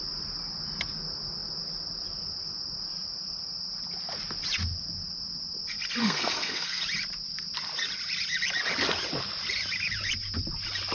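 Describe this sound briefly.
Insects keep up a steady, even, high-pitched drone.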